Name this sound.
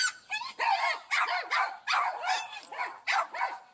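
dog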